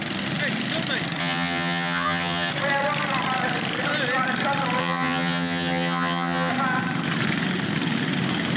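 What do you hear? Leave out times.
Small engines of ride-on racing lawn mowers running steadily as several mowers pass, with people's voices over them.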